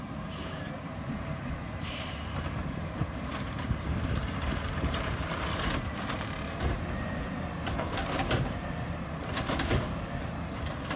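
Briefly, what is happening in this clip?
Natural-gas Peterbilt garbage truck with a McNeilus automated side-loader running as it pulls up and stops, with air-brake hisses.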